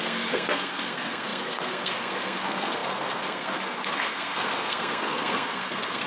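Dough pieces deep-frying in a wide wok of hot oil, a steady sizzle and bubble, with two sharp clicks about a half and one and a half seconds in.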